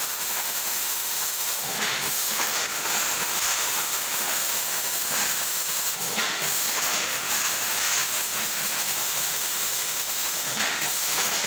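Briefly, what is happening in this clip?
Chain-link wire mesh weaving machine running: a steady mechanical clatter with repeated metallic clanks as the wire is formed and woven into diamond mesh.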